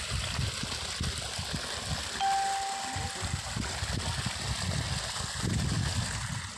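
Footsteps walking along a muddy rice-paddy bund: irregular soft low thumps over a steady hiss, with one short, clear ringing tone about two and a half seconds in.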